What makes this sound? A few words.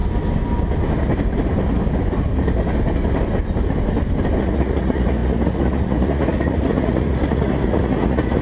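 freight train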